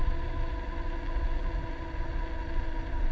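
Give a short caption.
Electric bike's motor whining steadily under power.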